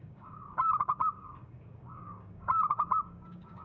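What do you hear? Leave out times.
Zebra dove (perkutut) singing.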